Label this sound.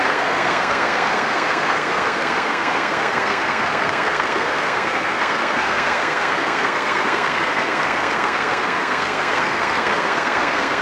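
audience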